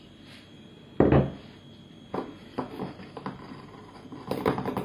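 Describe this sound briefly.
Metal espresso portafilter and filter basket handled on a wooden counter.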